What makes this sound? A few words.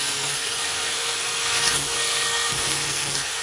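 power tool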